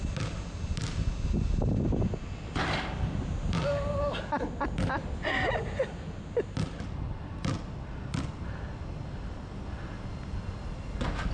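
Basketball bouncing on a court: about ten sharp thuds at uneven intervals.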